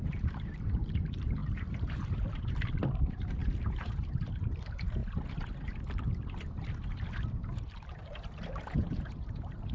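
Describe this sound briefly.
Water trickling and splashing against a moving canoe in small, irregular splashes, over a steady low rumble.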